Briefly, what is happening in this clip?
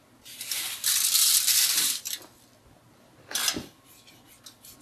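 Salt and pepper being dispensed over a raw joint of lamb.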